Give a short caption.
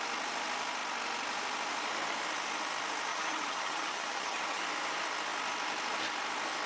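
Case 580 Super L backhoe's diesel engine running steadily while the machine digs a trench.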